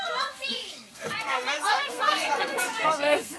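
Indistinct chatter of several people talking over one another, with a brief lull about a second in.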